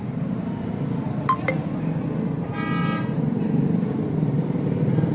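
A motorcycle engine running and growing louder as it approaches, with a short horn honk about two and a half seconds in. Two quick clicks come shortly before the honk.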